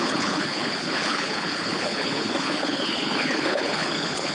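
A faint, steady, high-pitched insect drone. About two and a half seconds in, a brief faint falling call sounds over it.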